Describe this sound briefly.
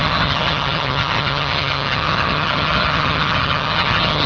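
Diesel engine of a John Deere 544J wheel loader running hard as it pushes cars into a car crusher, its pitch stepping up and down with the throttle.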